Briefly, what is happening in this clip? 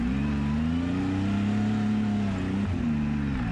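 Turbocharged Yamaha YXZ1000R side-by-side's three-cylinder engine under load, revving up and down again and again with throttle changes, heard from the cockpit.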